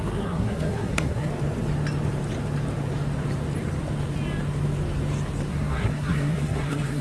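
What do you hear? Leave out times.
Horses' hoofbeats on a sand arena under a steady low engine hum, with indistinct voices in the background.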